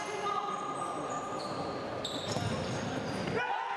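Futsal play on a wooden indoor court in an echoing hall: the ball bouncing and being struck, short high shoe squeaks and players calling out. Near the end a long shout goes up as the shot goes in on goal.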